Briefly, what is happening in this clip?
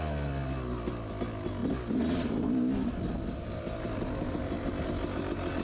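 Yamaha YZ250X two-stroke dirt bike engine being ridden, revving up and down over and over with its pitch rising and falling through the gears.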